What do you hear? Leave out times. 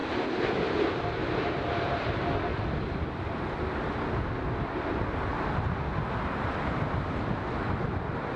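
Airbus A380 with Engine Alliance GP7200 turbofans on final approach, passing low overhead.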